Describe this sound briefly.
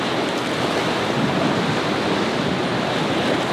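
Choppy surf and breaking waves washing, with strong wind buffeting the microphone.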